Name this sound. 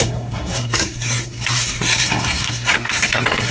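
handling noise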